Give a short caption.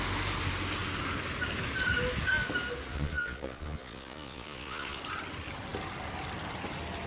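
Road traffic: a motor vehicle going by close.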